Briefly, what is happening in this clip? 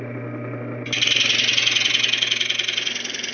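Drill press running with a rosette cutter spinning, first as a steady motor hum.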